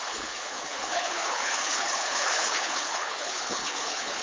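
Heavy rain falling steadily, an even dense hiss.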